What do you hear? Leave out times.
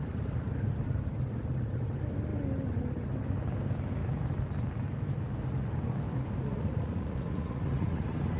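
Motor vehicle engine and street traffic, a steady low hum under an even rumble of road noise.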